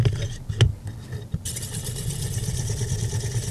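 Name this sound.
knife sharpener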